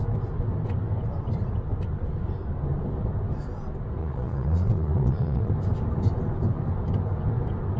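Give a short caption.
Steady low road and engine rumble of a car at highway speed, heard from inside the cabin, with a few faint ticks.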